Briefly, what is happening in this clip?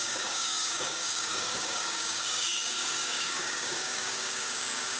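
CNC lathe cutting aluminium bar stock: a steady mechanical whine with a hiss of cutting.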